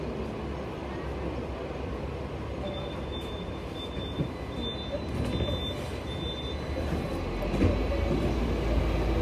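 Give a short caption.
Hong Kong double-decker electric tram heard from its upper deck.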